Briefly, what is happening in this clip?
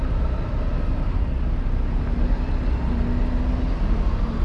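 Heavy diesel engines of paving equipment and dump trucks running steadily under a strong wind rumble on the microphone.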